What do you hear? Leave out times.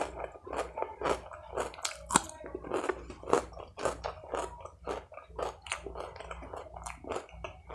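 Close-miked chewing and biting with wet mouth clicks and some crunching, as rice and curry are eaten by hand.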